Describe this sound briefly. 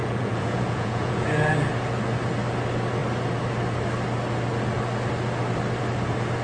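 Steady low mechanical hum with an even hiss, with no rifle shot.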